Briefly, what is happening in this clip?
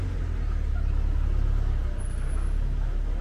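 City street traffic: cars and buses running past with a steady low rumble.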